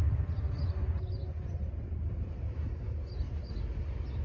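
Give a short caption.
A pair of Class 68 diesel-electric locomotives approaching slowly at the head of a flask train, their engines running, heavily overlaid by wind buffeting the microphone.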